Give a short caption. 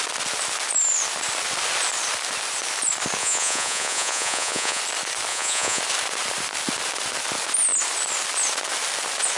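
Banded mongoose troop foraging in dry grass and leaf litter: steady crackling and scratching with scattered clicks.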